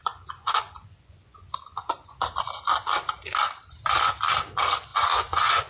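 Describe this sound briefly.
A cat eating flan out of a small metal cup.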